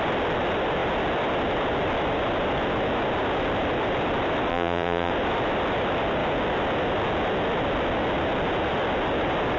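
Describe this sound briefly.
Electric motor and propeller of an Elektro-Junior Plus S RC glider, heard from on board. First comes a steady whine of several tones.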